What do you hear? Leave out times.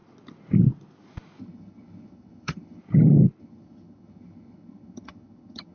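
Scattered computer mouse clicks and keyboard key presses as numbers are entered into a form, with a few louder dull thumps in between.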